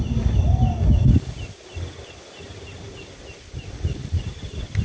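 Strong wind buffeting the microphone, a heavy low rumble that drops away about a second in and builds again in gusts near the end. Behind it, a faint high chirp repeats steadily about twice a second.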